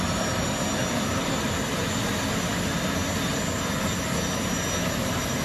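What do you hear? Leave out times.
Twin Allison 501-KF marine gas turbines of a Boeing Jetfoil running at the pier: a steady dense rush with a low hum and a high turbine whine that rises slowly in pitch.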